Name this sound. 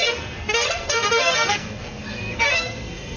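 vehicle horn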